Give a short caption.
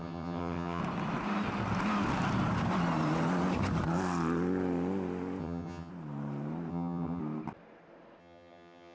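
Rally cars on a snowy gravel stage driven flat out past the roadside, one after another. Each engine note swells as the car approaches and steps in pitch with the revs. Three separate passes, the first two cut off suddenly.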